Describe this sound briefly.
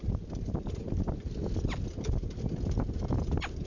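Pony-drawn cart rolling across a grass field.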